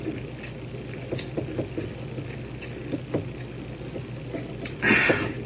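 Soft chewing and wet mouth sounds close to the microphone, with small clicks of a fork against a plate. About four and a half seconds in, a brief louder scrape as the fork cuts through the omelette on the plate.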